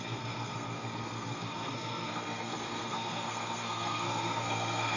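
Baldor electric motor running on only about 17 volts (roughly 8.5 watts) fed through a Variac: a steady low hum with a hiss, growing a little louder near the end. At this very low power it still runs smoothly.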